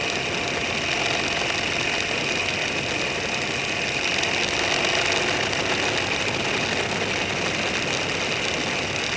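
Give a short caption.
Vehicle on the move, with a steady engine drone under a constant hiss of road and wind noise.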